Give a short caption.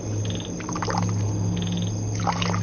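Liquid trickling from a small container into pond water, with a few faint drips and splashes.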